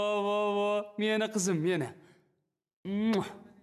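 Children's voices calling out drawn-out greetings: one long held call, then shorter calls that fall in pitch.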